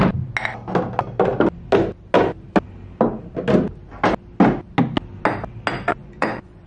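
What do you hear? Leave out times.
Clear acrylic bins, glass jars and a bamboo stand being set down one after another on a marble tabletop.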